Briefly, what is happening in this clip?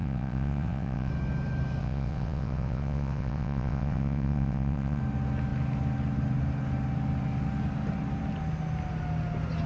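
Large mining haul truck's diesel engine running hard as the dump body tips out its load of rock.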